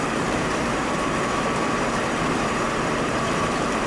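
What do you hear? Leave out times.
KOMET KUB Centron indexable insert drill, 25 mm, deep-hole drilling C22 steel on a DMG Mori CNC lathe, with the workpiece spinning at 1450 rpm under flood coolant: a steady cutting and coolant-spray noise with a low hum.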